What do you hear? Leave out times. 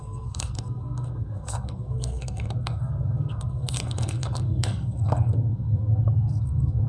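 Whiteboard marker scratching and tapping against the board in short strokes as letters are written, with several sharp clicks from handling the markers, over a steady low hum.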